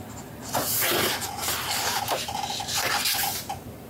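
A coloring book page turned by hand: a faint paper rustle starting about a second in, then two crisp paper flicks near three seconds in.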